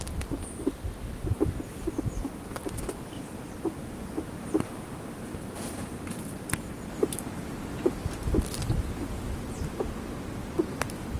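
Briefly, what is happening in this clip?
Young Eurasian red squirrels' claws scrabbling over cloth trousers and against the camera: irregular small clicks and scratches.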